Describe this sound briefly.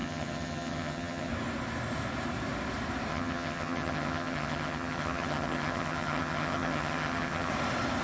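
Airbus H135 trauma helicopter starting up: the turbine whine rises steadily in pitch while the engine and rotor noise grows louder.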